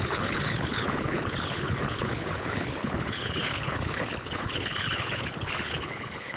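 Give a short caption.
Motorcycle riding along a road: steady wind rushing over the microphone, with the engine running underneath.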